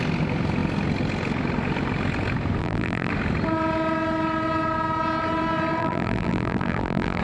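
Nilgiri Mountain Railway diesel locomotive sounding one long, steady horn blast about halfway through, lasting about two and a half seconds, over the steady running noise of the passing train.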